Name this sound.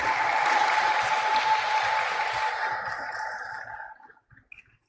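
applause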